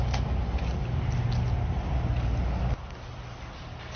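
Low, steady outdoor rumble with a few faint clicks. It drops off suddenly about three seconds in to a quieter background.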